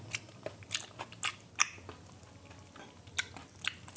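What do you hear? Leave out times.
A person chewing and biting food close to the microphone, with many sharp wet mouth clicks and smacks.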